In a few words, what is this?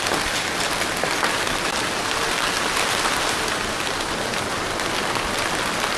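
rain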